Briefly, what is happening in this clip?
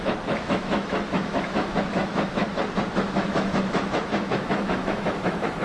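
Steam locomotive hauling a train past at close range, its chimney exhaust beating in rapid, even puffs with steam hissing and a steady low hum underneath.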